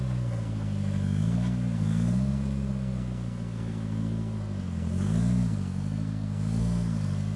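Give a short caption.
Modified off-road 4x4's engine revving hard under load in deep mud. It comes in about five surges and drops back between them.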